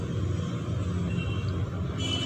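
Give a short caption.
Road traffic rumbling steadily, with several short, high horn toots.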